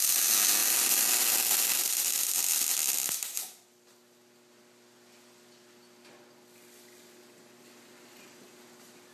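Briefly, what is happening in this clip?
MIG welding arc on steel pipe, a steady crackling sizzle.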